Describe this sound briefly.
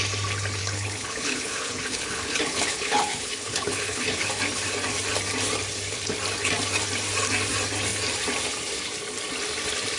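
Onion-garlic and spice masala sizzling in mustard oil in an aluminium pressure cooker while a steel ladle stirs it, with occasional sharp clicks of the ladle against the pot.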